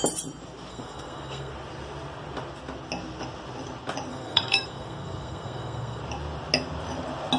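Metal fork and knife picked up with a short clatter, then a few sharp clinks and taps of the cutlery against a ceramic plate as a wedge of potato omelette is cut.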